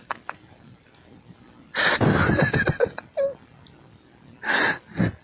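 A man laughing breathily behind a hand held over his mouth: a few short puffs at the start, a longer burst about one and a half seconds in, and two short ones near the end.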